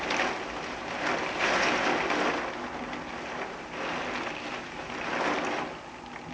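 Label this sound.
wind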